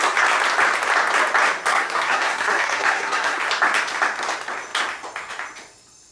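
Small audience applauding by hand, a dense patter of claps that thins out and stops about six seconds in.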